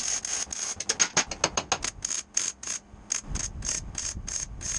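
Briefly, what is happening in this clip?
MIG welding: the arc of a Miller Millermatic wire-feed welder crackling and sputtering in quick, short pulses as steel framing is welded, with brief pauses between beads.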